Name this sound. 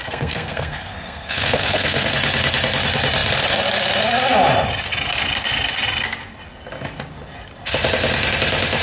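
impact wrench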